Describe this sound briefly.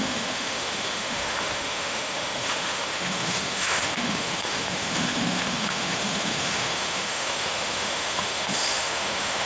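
Crickets chirring steadily in the night, a continuous high-pitched trill with no breaks. Underneath, low rumbling comes and goes, with a few faint clicks.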